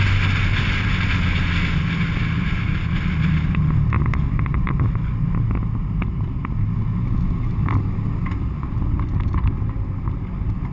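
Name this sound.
car engine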